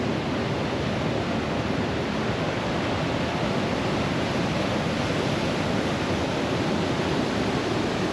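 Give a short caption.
Pacific Ocean surf breaking and washing over rocks at the foot of a seawall: a steady rushing wash.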